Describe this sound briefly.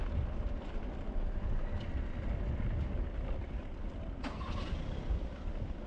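Steady rumble of a bicycle rolling over a brick-paved street, with wind on the microphone.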